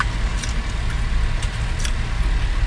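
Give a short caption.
Car idling with a steady low rumble, while someone rummages through bags in the back of the car, making a few light clicks and rustles.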